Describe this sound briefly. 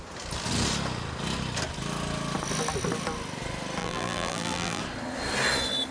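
Street traffic: motor vehicles running and passing, with a low engine throb and faint voices underneath.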